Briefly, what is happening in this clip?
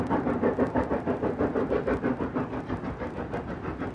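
Steam locomotive working hard at speed, its exhaust beats coming in a quick, even rhythm and growing louder as it approaches and draws near.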